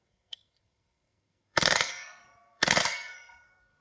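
Two shots from an M16-type rifle in .22 LR, suppressed with a SilencerCo Spectre II, each paired with a hit on a steel plate target that rings out in several tones, about a second apart. A faint sharp click comes about half a second in.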